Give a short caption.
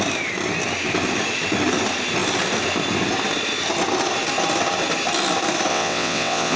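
Electric hand mixer running steadily, its beaters whipping eggs in a stainless steel bowl: the yolks being beaten into stiffly whipped whites.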